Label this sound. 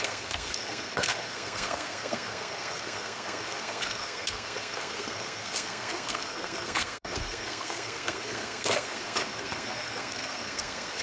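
knocking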